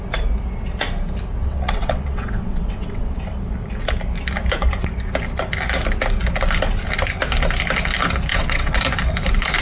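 Irregular light clicks and taps over a low steady hum, sparse at first and coming thick and fast from about halfway through, then stopping abruptly near the end.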